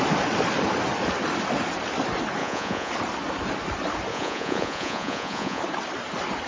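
Steady rush and lapping of river water around a kayak, with faint scattered splashes.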